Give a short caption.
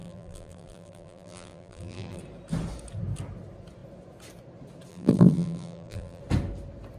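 Metal clinks, rattles and knocks of a compression tester's hose and threaded adapter being handled and screwed into the next cylinder of a Nissan R9M 1.6 diesel engine, over a steady faint hum. A few louder knocks stand out.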